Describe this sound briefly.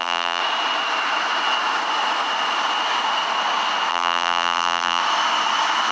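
Embraer E170's twin General Electric CF34-8E turbofans running at taxi thrust as the jet rolls past: a steady high fan whine over a broad rushing hiss, growing gradually louder.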